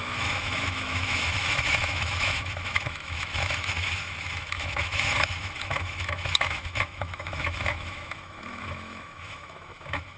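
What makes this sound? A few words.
dirt bike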